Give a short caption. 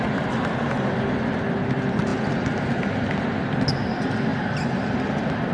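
Indoor sports-hall ambience: the steady hum of a volleyball arena with a sparse crowd, broken by scattered light knocks.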